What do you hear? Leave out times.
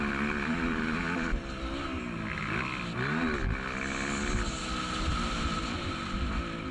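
Honda CRF230 dirt bike's single-cylinder four-stroke engine being ridden hard, its pitch rising and falling over and over as the throttle opens and closes, with occasional thumps.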